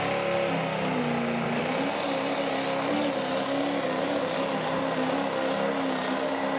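Diesel four-wheel-drive pickup's engine at full throttle under heavy load, dragging a pulling sled. The engine note steps up in pitch about half a second in, then holds steady.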